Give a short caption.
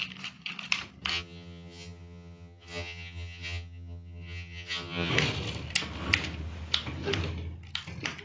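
Battery-powered toy remote-control Batmobile running in bursts on a tabletop: its small electric motor and plastic gears whir and clatter, with many sharp clicks and knocks from the plastic body and wheels. The densest rattling comes in stretches.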